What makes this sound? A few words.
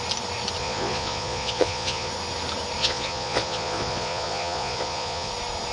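horse hooves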